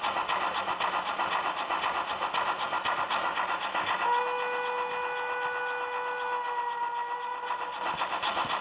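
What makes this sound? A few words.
model locomotive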